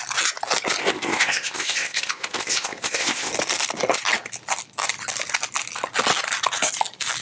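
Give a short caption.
Latex twisting balloon being twisted into a one-finger bubble and pinch twists: continuous rubbing and crackling of rubber on rubber, with many small sharp creaks.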